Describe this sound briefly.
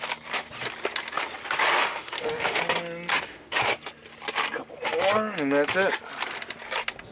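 Packaged trolling spoons being handled: plastic packs crinkling and clacking in a quick run of sharp clicks and rustles.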